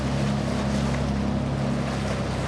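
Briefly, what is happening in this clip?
Large sportfishing boat's inboard engines droning low and steady under the rush of water along the hull and wind on the microphone.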